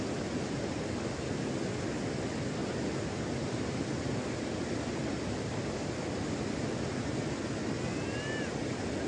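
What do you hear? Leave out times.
Shallow stream running over stones: a steady rush of water.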